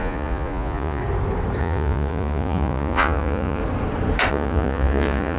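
Hand tools being handled: two sharp metallic clicks about a second apart, over steady background noise.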